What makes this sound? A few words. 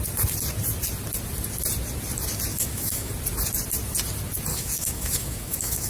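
knitting needles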